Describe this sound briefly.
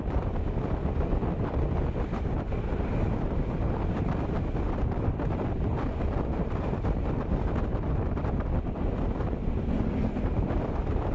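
Loud, steady wind buffeting the microphone of a camera moving along a road, with the rumble of the vehicle and road noise underneath.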